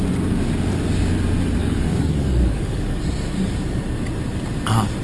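Engine and road noise of a moving small car heard from inside the cabin: a steady low rumble, with one short knock about four and a half seconds in.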